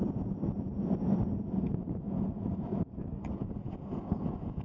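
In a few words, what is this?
train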